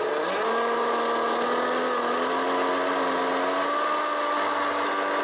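Home-built mini table saw with a 24 V DC motor cutting MDF. The motor's whine drops in pitch about half a second in as the blade bites, then holds at the lower pitch: the saw is slowing under the load, which is taken for the cheap blade rubbing against the MDF.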